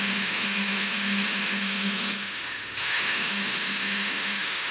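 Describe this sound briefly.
Angle grinder grinding a steel pinion shaft: a steady motor hum under a loud high hiss from the disc on the metal.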